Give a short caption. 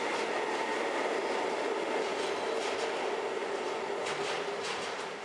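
A long rake of loaded timber freight wagons rolling past close by: a steady rumble and clatter of wheels on the rails.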